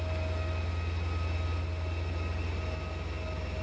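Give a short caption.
SNCF CC 72100 diesel locomotive hauling passenger coaches past at close range, its engine running loud and steady with a deep drone and a high whine that slowly rises in pitch.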